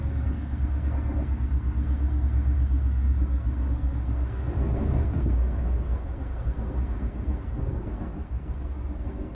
From compartment, arrival in station, people embarking and departure
Capturé du compartiment. Arrivée en gare, voix de passagers et départ